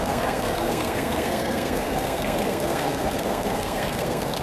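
Steady background hubbub of a large, echoing gallery hall, a faint wash of distant indistinct voices with no clear words.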